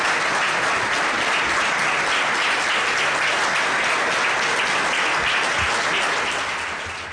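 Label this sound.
applause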